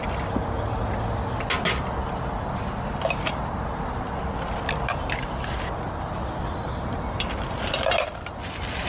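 A few sharp knocks and clatters of objects being handled, over a steady low background noise. There is a pair of knocks about one and a half seconds in, lighter taps later, and the loudest cluster shortly before the end.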